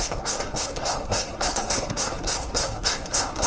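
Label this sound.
ratchet wrench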